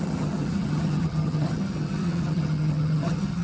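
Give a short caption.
Motorcycle engine heard from the rider's seat over wind rush. Its pitch falls gradually, with a few small steps, as the bike slows down.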